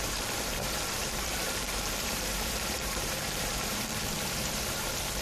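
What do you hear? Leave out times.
Batter-coated pumpkin-flower pakoras deep-frying in hot oil: a steady sizzle, with a couple of faint clicks.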